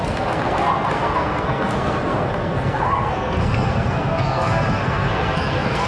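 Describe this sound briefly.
Badminton play on a wooden indoor court: sharp racket strikes on the shuttlecock and short shoe squeaks on the floor, over the steady chatter of a crowded, echoing sports hall.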